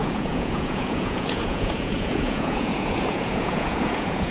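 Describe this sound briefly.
Sea waves washing on the shore with wind on the microphone, a steady rushing noise.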